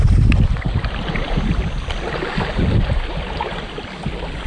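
Wind buffeting an outdoor microphone in low rumbling gusts, the strongest right at the start and another about three seconds in, over a steady hiss, with a few faint clicks.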